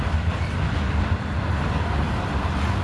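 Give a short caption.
Freight train of open sand hopper cars rolling past, wheels rumbling steadily on the rails.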